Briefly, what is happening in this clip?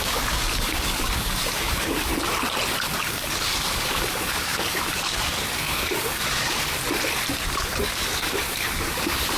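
Small lake waves lapping against shoreline rocks, with soft, irregular little splashes.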